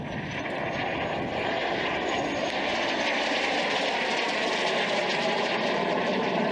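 Hunting Percival Jet Provost jet trainer flying a low display pass, its Armstrong Siddeley Viper turbojet producing a steady jet rush that grows steadily louder as the aircraft approaches.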